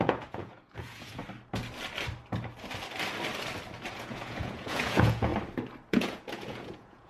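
Cardboard shoebox handled and its lid lifted off with a few knocks, then wrapping paper rustling and crinkling as a sneaker is pulled out of the box, with another couple of knocks near the end.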